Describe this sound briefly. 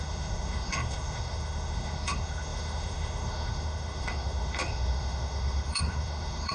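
Spoon clinking against a cereal bowl in scattered sharp, briefly ringing strikes.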